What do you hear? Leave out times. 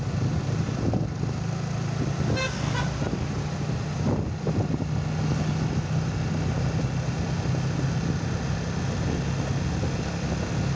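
Small motorcycle engine running steadily while riding.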